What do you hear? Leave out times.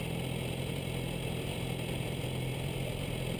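BMW S 1000 RR's inline-four engine idling steadily.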